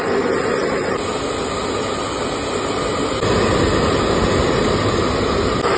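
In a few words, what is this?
blow dryer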